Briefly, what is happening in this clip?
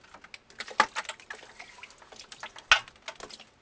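A length of half-inch PEX plastic tubing being handled: a few sharp taps and knocks of the pipe.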